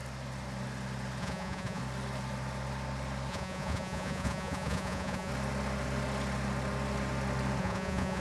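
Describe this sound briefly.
Kubota loader tractor's diesel engine running steadily under load while it mows tall grass, growing louder as it approaches.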